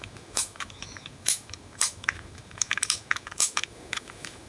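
Sharp plastic clicks of a USB hub's individual port on/off switches being pressed, about a dozen irregular clicks, the loudest roughly half a second to a second apart.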